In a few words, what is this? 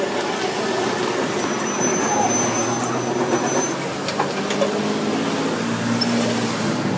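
freight train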